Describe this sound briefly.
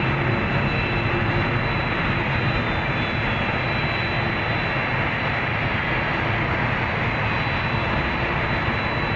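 Boeing VC-25A (Air Force One, a modified 747-200B) taxiing, its four General Electric CF6 turbofan engines running at taxi power: a steady jet rush with a high whine over it.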